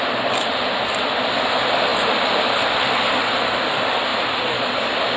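Steady rushing noise of a Boeing 777-300ER's GE90 turbofan engines at taxi power as the airliner rolls past.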